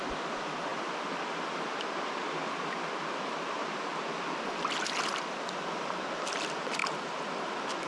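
Steady rush of the river's rocky pocket water flowing past. A few short splashy ticks come in the second half as the netted trout is handled in the water.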